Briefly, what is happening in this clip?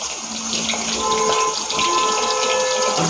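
Chicken pieces deep-frying in hot oil in an iron kadhai: a steady sizzle of bubbling oil, with a few sharp clicks. The chicken is golden brown and fully fried.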